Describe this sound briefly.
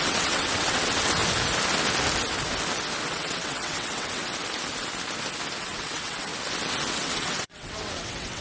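Heavy rain pouring down onto a flooded street, a dense steady hiss of a cloudburst.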